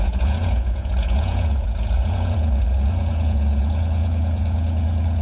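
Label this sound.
boat engine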